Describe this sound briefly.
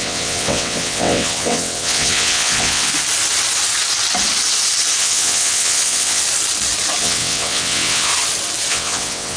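A sauce-dipped corn tortilla frying in hot oil in a skillet, with a steady sizzle.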